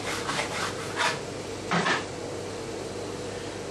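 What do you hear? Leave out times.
Hands rubbing and rolling soft homemade boilie paste into balls: a run of short rubbing strokes.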